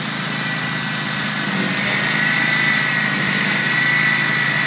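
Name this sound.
ride-on mower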